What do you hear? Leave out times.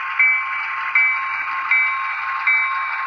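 HO scale F7 diesel locomotive model's sound decoder playing a diesel engine sound through its small on-board speaker.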